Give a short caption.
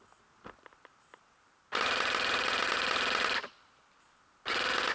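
Airsoft rifle firing full-auto, close to the microphone.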